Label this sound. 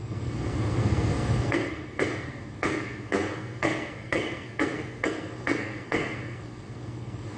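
hammer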